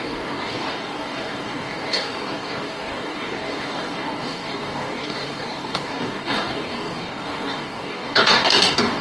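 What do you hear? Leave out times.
Samsung microwave oven running mid-cycle with a steady hum.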